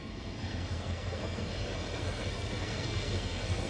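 Approaching Mugunghwa passenger train: a steady low drone from its locomotive with rail noise, growing slightly louder toward the end.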